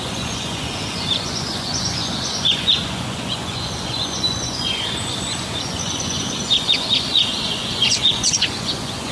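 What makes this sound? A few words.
boar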